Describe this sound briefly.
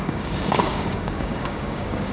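Tennis rally on a grass court.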